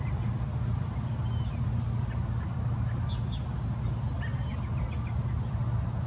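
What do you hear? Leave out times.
Scattered short bird chirps, spread through the whole stretch, over a steady low rumble.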